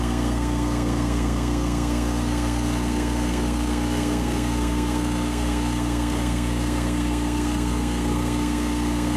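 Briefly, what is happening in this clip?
Motorboat engine running steadily at low speed.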